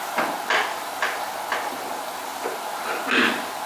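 Scattered light clicks and taps of 3D printer kit parts being handled during assembly, about half a dozen in all, the loudest a sharper knock a little after three seconds in.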